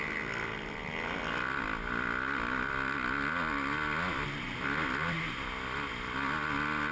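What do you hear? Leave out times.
KTM dirt bike's engine being ridden hard.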